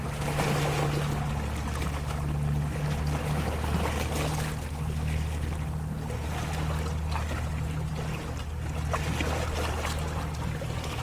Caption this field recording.
Waves washing on the shore in Korcula island, Croatia, near the port.